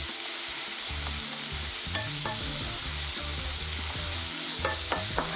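Julienned carrots frying in vegetable oil in a non-stick pan, a steady sizzle, stirred with a wooden spatula that clicks against the pan a few times, about two and five seconds in.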